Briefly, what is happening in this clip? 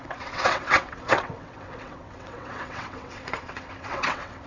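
Plastic postal mailer crinkling and rustling as it is handled and torn open by hand, in irregular bursts, over a faint steady low hum.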